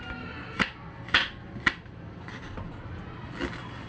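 Kitchen knife slicing through a red onion and knocking on a wooden cutting board: sharp knocks, four in the first two seconds and one more later.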